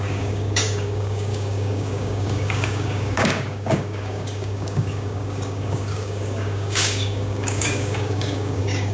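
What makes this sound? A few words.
cutlery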